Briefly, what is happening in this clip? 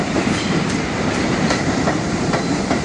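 New York City Transit R62A subway train on the 1 line pulling out of the station and running past the platform. Its wheels clack steadily over the rail joints, with short high squeals now and then.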